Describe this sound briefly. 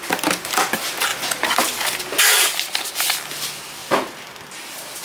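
Cardboard box and paper instruction manual being handled: rustling and sliding with a few light knocks, and three louder swishes of paper or cardboard.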